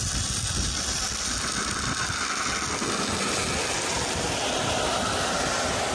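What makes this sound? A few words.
spray wand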